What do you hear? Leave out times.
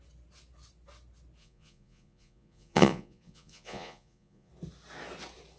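A bristle chip brush and hands brushing and rubbing dry baking soda off a plastic pumpkin coated in gritty paint paste.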